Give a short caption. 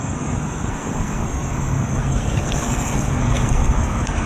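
Wind buffeting the microphone in irregular low rumbles, with a few sharp clicks.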